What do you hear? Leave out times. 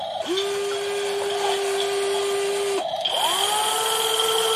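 WLtoys 16800 RC metal excavator's electric arm motors whining as the boom, arm and bucket move.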